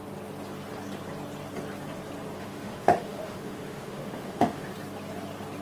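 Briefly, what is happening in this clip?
Aquarium system running: steady trickling and bubbling water over a faint steady hum of pumps.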